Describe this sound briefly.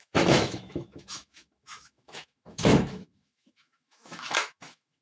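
Several short, irregular knocks and bumps from someone moving about a small room.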